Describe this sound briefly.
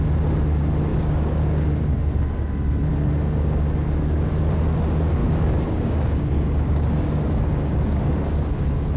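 An RC powered glider's motor and propeller running steadily, heard from a camera on board the model, with wind rushing over the microphone.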